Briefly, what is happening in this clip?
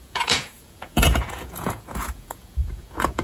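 Cast-iron grill press and square cast-iron grill pan being handled.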